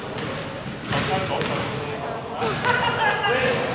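A basketball bouncing a few times on an indoor court floor, with players' voices in the hall.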